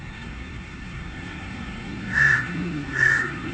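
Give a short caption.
A bird calling: about eight short, harsh calls in groups of two or three, over a low steady background hum.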